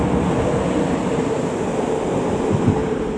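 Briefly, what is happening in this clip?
Class 143 electric locomotive running light, passing close at speed.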